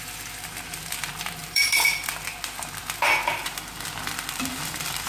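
Milk with cornflour poured from a glass jar into a non-stick frying pan of onions, with two sharp ringing clinks of the glass knocking the pan about two and three seconds in. Near the end a spatula stirs the mixture over a faint sizzle.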